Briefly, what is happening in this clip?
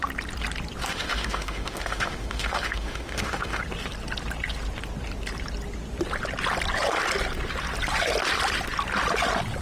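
Water splashing, trickling and dripping as food is washed by hand in a wicker basket dipped into the water.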